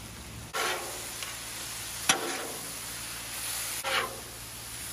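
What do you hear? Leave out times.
Beef and broccoli sizzling on a hot steel Blackstone griddle.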